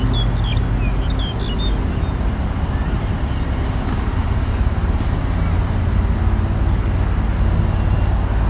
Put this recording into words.
Riverside Park, Birds singing, Zoom H4n +Rode NT4